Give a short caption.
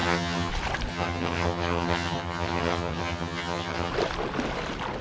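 Beach ambience at the edge of shallow sea water: wind buffeting the microphone over a steady rush.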